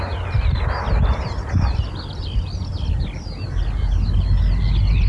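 Small birds chirping and twittering continuously, over a low, uneven rumble.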